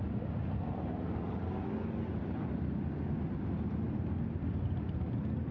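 Loud, steady din of many motorcycle engines running at once, with no single bike standing out.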